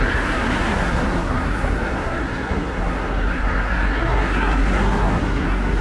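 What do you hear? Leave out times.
Road traffic going by.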